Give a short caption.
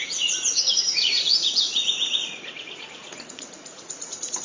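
Birdsong: small birds chirping in quick, repeated phrases.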